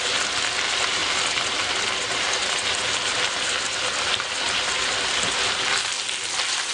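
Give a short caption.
Napa cabbage, meatballs and vegetables sizzling in a hot metal wok while being stirred and tossed, a steady frying hiss with light irregular clicks from the stirring. The stir-fry is at the stage where the green cabbage leaves have just gone in to wilt.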